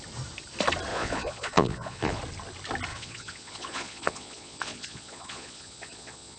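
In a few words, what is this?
water splashing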